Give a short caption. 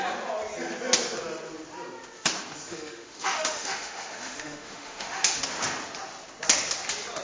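Hand strikes and blocks in a Wing Chun Biu Jee drill: many sharp slaps of bare hands against fingerless MMA gloves and forearms, in quick irregular bursts with a few louder smacks. Men's voices talk and laugh between the exchanges.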